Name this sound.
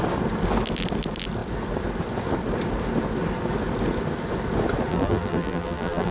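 wind noise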